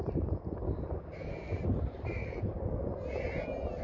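A bird calling three times, short calls about a second apart, over the steady rumble of wind on the microphone.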